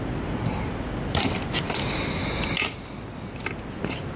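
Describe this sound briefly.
Handling sounds of small plastic and metal parts at a workbench.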